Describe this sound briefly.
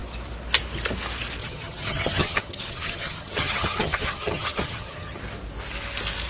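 Wet squelching and rubbing in uneven bursts as hands massage a paste marinade into a whole raw chicken, with small clicks throughout.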